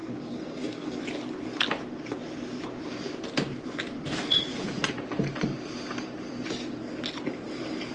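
Eating and handling a bacon cheeseburger: soft squishy noises with scattered small clicks and crackles, a few sharper clicks among them.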